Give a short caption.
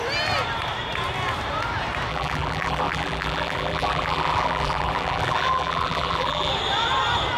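Busy volleyball tournament hall: a steady din of many voices, with sneakers squeaking on the court floor and volleyballs being struck and bouncing, several short sharp knocks from different courts.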